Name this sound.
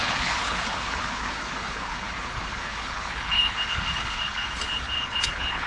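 crossing signal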